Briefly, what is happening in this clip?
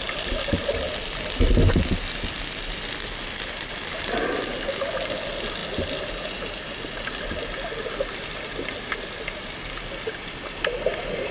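Underwater ambience picked up by a camera just below the surface: a steady rush and hiss of moving water.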